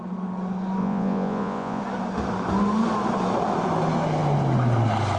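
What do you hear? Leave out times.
Rally cars driven hard through a tight corner one after another, their engines revving up and falling away with each gear change and lift, with tyre squeal.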